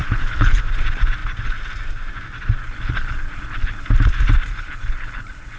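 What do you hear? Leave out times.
Mountain bike descending a rough dirt trail: wind rumbling on the action camera's microphone, with the bike's knocks and rattles over bumps throughout and a few harder thuds.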